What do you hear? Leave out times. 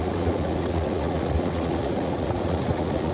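A small forest stream, swollen with rainwater, cascading over rocks as a little waterfall: a steady, loud rush of water.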